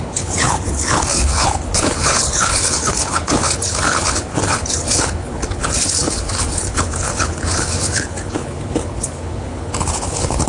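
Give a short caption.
Close-miked crunching and chewing of frosty ice: dense, irregular sharp crunches and crackles as the ice is bitten and broken up in the mouth, over a low steady hum.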